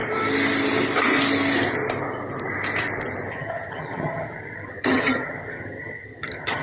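Steel ladle clinking and scraping against the rims of a cooking pot and a serving bowl while curry is ladled out: a handful of sharp, short clinks a second or more apart.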